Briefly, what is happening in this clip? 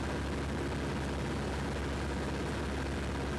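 Piper PA-17 Vagabond's engine and propeller running at steady cruise power in flight, a constant drone heard inside the small cabin.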